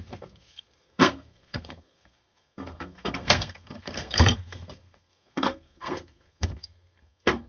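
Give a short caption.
Small scrap electric motors clinking and knocking together as they are handled and dropped onto a pile or into a container, in irregular metallic clatters with a few louder knocks.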